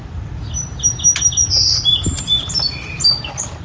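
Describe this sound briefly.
Birds chirping in short high-pitched calls, over a low steady background rumble.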